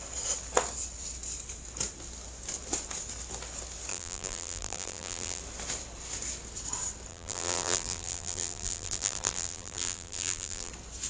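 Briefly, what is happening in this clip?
Hands crushing and crumbling dry, chalky blocks of baking soda: a continuous run of small crisp crunches and crackles, with crumbs pattering onto the pile.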